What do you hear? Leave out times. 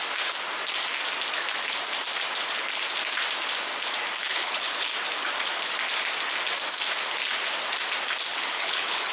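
Steady rain falling on a garden and a wet patio deck, a dense even patter of individual drops.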